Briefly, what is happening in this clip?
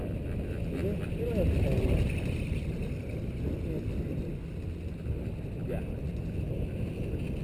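Steady low rumble of wind buffeting the action camera on a moving chairlift, with muffled, indistinct voices of the riders coming through now and then.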